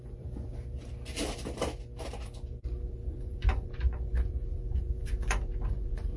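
Scattered light clicks and knocks of a 10 mm socket wrench being fitted to and worked on a nut on the back of a marine alternator, with a rustle of tool handling about one and a half seconds in. A faint steady hum runs underneath.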